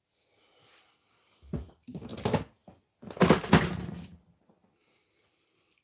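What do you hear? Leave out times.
Close handling of a fly reel and its clear plastic packaging.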